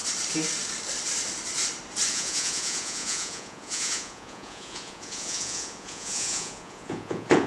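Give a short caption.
Dry sand being sifted in a brass test sieve shaken by hand over a steel tray: a faint steady hiss of grains shifting and falling through the mesh.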